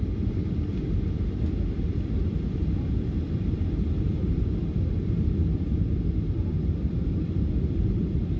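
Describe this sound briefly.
Steady, low-pitched cabin noise inside a Boeing 737-800 in flight: the drone of its CFM56-7B jet engines mixed with airflow noise along the fuselage, with no rise or fall.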